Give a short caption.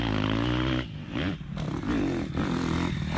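Off-road motorcycle and quad bike engines revving and running through a string of short clips, the sound changing abruptly at each cut. In the last part a quad bike's engine runs steadily and loudly.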